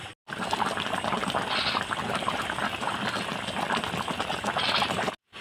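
Thick pangas fish curry simmering in a pan: a dense crackle of bubbling and popping. It starts after a brief silent cut about half a second in and stops abruptly near the end.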